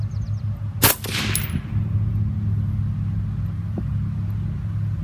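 A single rifle shot from a suppressed HK MR556 (5.56 mm) about a second in, a sharp crack with a short trailing echo.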